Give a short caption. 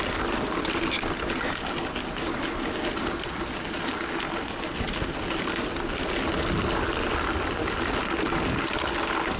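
Mountain bike ridden along a dirt bush track: the tyres make a steady noise on dirt and gravel, with irregular knocks and rattles as the bike goes over bumps.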